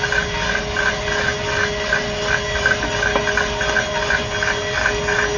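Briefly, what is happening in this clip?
Home-built drum coffee roaster running: a steady motor hum under the fast rattle and scrape of coffee beans tumbling in the turning drum, with a few sharp clicks.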